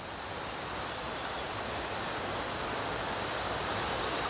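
Field ambience of insects: a steady, high-pitched cricket-like trill over a faint hiss. A few short, faint, high chirps come in from about a second in and again near the end.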